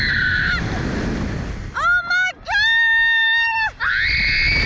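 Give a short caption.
A girl and a woman screaming on a catapult thrill ride.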